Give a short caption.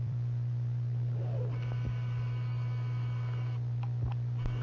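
Steady low electrical hum with a few faint clicks.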